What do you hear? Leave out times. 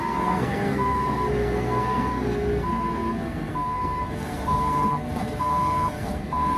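Cat 926M wheel loader's Cat diesel engine running as the machine drives.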